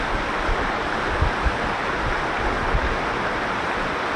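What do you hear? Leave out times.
Steady rush of a shallow mountain stream running over rocks, with low bumps of wind buffeting the microphone.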